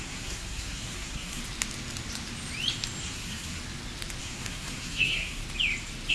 Soundscapes > Nature
Light spring rain and kids and birds MAY 13 2025 vTWO
A nice surprise for me while I was recording in a small, Midwestern USA town. A nice, light shower with small sprinkles supplementing the Robin singing. Occasionally, you will hear kids in the distance playing in a popular local park. The best part of this recording, I think, was when I was actually in the moment with my headphones on recording it. The light rain sprang up, and continued even with a majority blue sky! Hope you enjoy this natural, small-town peaceful soundscape. Recording done on Monday May 13, 2025 using the following equipment: Zoom F4 recorder Lom UsiPro Omnidirectional microphone with furry windscreen